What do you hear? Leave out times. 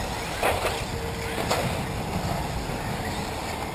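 1/8-scale electric off-road RC buggies running around a dirt race track, a steady mix of motor and tyre noise, with people talking in the background.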